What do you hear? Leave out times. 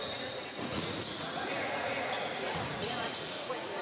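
Basketball game in a sports hall: the ball bouncing on the wooden court, players' voices and shouts echoing, and many short high squeaks from sneakers on the floor.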